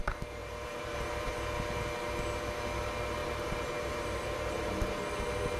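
Steady machine hum with faint steady tones, like a fan or ventilation running, and two sharp clicks a fraction of a second apart just after the start.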